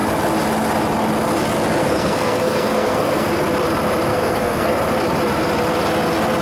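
Ride-on miniature park railway train running steadily, its engine giving a fast, even pulse with a steady hum.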